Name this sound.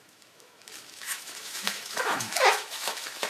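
bubble wrap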